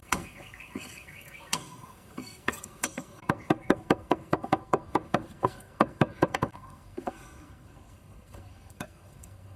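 Kitchen knife chopping garlic on a wooden cutting board: a few scattered knocks, then a quick run of about six chops a second for some three seconds, then a few more strokes.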